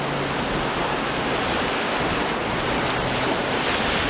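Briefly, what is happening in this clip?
Breaking surf and wind noise on the microphone, steady throughout.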